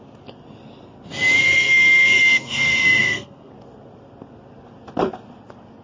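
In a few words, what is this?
whistle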